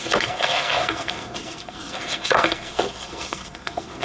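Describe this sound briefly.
Pages of a hardcover picture book being flipped by hand: a series of soft paper rustles and light taps.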